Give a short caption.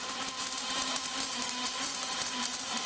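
Robotic MIG/MAG arc welding on a rotating steel axle tube.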